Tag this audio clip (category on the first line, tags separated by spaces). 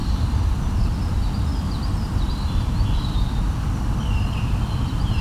Soundscapes > Nature
field-recording natural-soundscape phenological-recording raspberry-pi soundscape